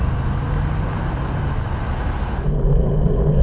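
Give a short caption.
Steady rumble of wind and road noise on the microphone of a handlebar-mounted bike camera while riding.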